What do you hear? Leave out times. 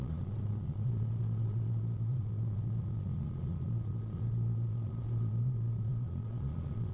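Steady low drone of an ATR 42-600's Pratt & Whitney PW127 turboprops and six-blade propellers, heard from inside the passenger cabin in cruise flight, with a fainter steady whine above the drone.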